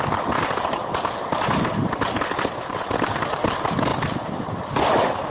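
Firecrackers crackling in a dense, irregular run, with a louder burst about four and a half seconds in.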